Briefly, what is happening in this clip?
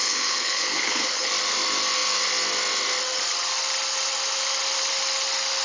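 Handheld power sanding of a wooden cabin box's edges.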